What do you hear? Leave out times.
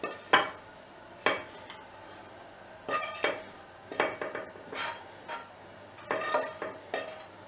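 Wooden spoon and frying pan clattering as cooked beef cubes are scraped out of the pan into a glass dish: irregular scrapes and knocks.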